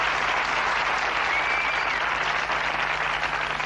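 Studio audience applauding steadily, the clapping easing slightly near the end.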